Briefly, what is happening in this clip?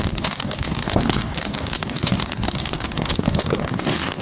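Fireworks going off: a dense, continuous crackle with frequent sharp bangs at irregular intervals.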